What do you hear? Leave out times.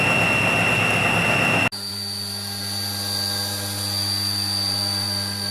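CNC drilling machine spindles cutting steel in three clips. First, a spindle drilling a round steel flange under coolant spray: dense cutting noise over a steady high tone.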